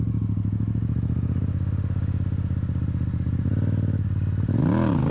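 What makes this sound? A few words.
motorcycle engine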